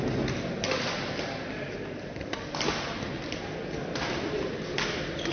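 Badminton rackets striking shuttlecocks on the surrounding courts: sharp, irregular hits a second or so apart, in a large gymnasium, over the murmur of voices.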